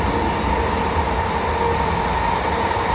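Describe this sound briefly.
A JR Freight EH500 electric locomotive hauling a freight train approaches from inside a tunnel. Its steady rumble and hum grow gradually louder as it nears, with insects chirring in the background.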